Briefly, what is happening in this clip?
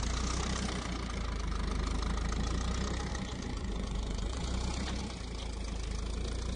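Ferguson TEF-20 tractor's four-cylinder diesel engine running steadily under load as it pulls a tine tiller through stubble.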